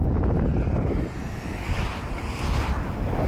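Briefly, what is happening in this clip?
Wind buffeting a phone's microphone while riding a bicycle: a heavy, uneven low rumble.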